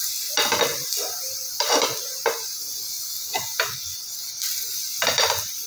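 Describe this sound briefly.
A palak paratha frying in a pan with a steady sizzle. Now and then there are short scrapes and knocks against the pan as it is pressed and turned over.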